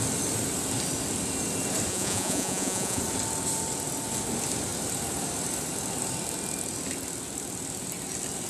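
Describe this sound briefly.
Veneer line in a plywood mill running: belt conveyors and a rotary veneer clipper make a steady mechanical din with a high hiss and a thin steady hum, with a few faint ticks.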